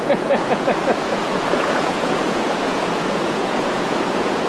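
Steady rush of a shallow river's current flowing past, with a few short bursts of laughter in the first second.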